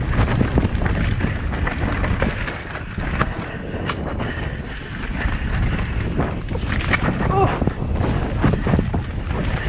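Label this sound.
mountain bike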